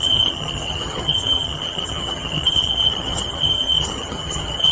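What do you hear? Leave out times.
Crickets chirping in a night chorus.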